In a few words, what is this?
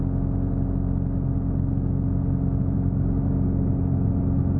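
aircraft engine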